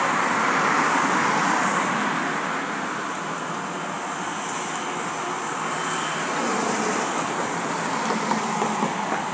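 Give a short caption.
Boeing 737-800's CFM56 turbofan engines running as the jet turns on the runway.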